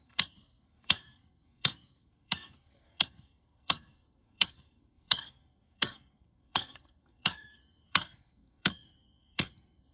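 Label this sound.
hammer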